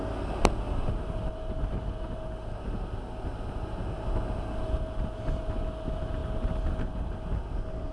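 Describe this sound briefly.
Wind buffeting the microphone and choppy water splashing against the hull of a small electric boat under way, with a steady whine from its electric motor.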